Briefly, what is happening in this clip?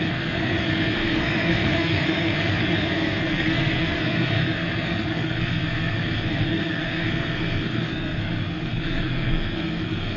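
Yamaha WR250 dirt bike's single-cylinder engine running steadily under way at cruising speed on a dirt trail, with only slight changes in pitch.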